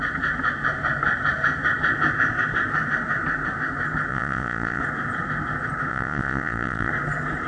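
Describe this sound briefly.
Backyard ride-on miniature railway train running along its track, heard close from the tender.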